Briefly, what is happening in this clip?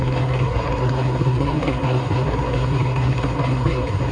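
Myford Series 7 lathe running, a constant motor and drive hum.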